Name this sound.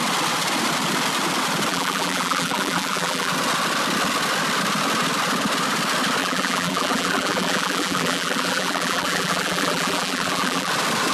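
jet engine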